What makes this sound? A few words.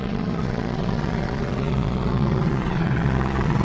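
helicopter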